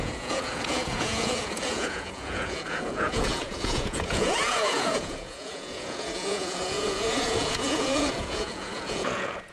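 Sur-Ron electric dirt bike being ridden off-road: the electric motor whines, its pitch wavering with speed, and it rises and falls once with a throttle blip about halfway through. The whine sits under steady wind rush and rattling on the microphone.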